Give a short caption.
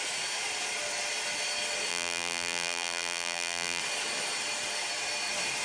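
Steam locomotive hissing steadily as it vents steam.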